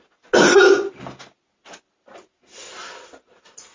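A young man coughs once, hard, about half a second in, from the burn of a very hot Komodo Dragon chilli, followed by a faint breathy exhale.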